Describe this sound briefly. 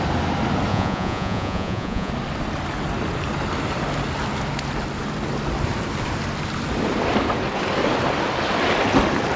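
Small sea waves washing in over a rocky shore, with wind buffeting the microphone.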